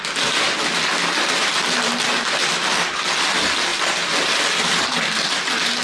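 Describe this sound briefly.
Clear plastic LEGO parts bag crinkling and rustling as it is opened and handled.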